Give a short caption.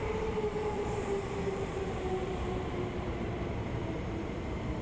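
Seibu 20000-series electric train pulling into the station and slowing: the inverter-driven traction motors' whine falls steadily in pitch, over the rumble of the wheels on the rails.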